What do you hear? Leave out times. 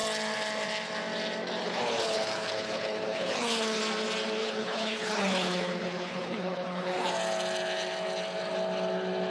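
Several race cars passing one after another down the straight, about six passes, each exhaust note dropping in pitch as the car goes by.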